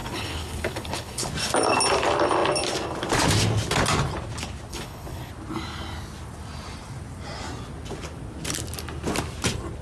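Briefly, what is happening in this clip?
Handling noise of a gas pressure washer being moved: scattered clicks and knocks.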